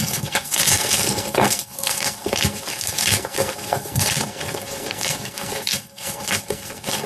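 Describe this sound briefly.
Hands crushing and squeezing blocks of white gym chalk into powder: a dense run of irregular dry crunches and crackles, with one brief pause.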